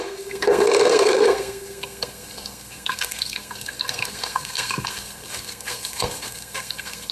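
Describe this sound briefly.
Cooked sauerkraut being tipped from a stainless steel pot into a metal mesh sieve.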